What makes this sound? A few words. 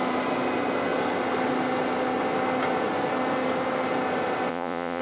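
construction machinery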